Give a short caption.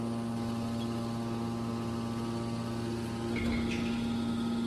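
Hydraulic power unit of a scrap metal baler, an electric motor driving a hydraulic pump, running with a steady hum of several held tones.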